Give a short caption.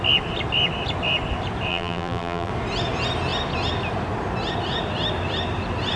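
Small songbirds chirping.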